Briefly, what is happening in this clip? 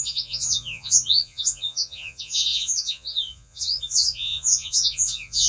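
A songbird known in Indonesia as the sanger, singing a fast, unbroken twittering chatter of high chirps and quick glides.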